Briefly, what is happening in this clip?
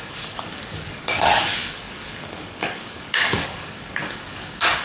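A spoon scraping and knocking against a bowl as a salad is stirred.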